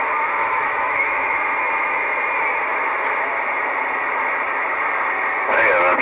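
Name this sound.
CB radio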